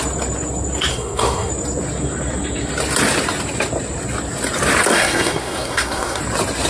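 Hand pruning shears snipping small cacao branches: three sharp clicks about two seconds apart, with leaves and twigs rustling between them.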